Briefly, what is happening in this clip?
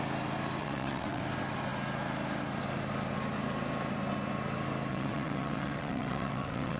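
Older Garden Way Troy-Bilt hydrostatic riding mower, its 14 horsepower Vanguard V-twin engine running steadily under load as the deck cuts tall grass.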